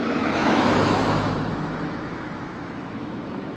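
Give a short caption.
A vehicle passing by.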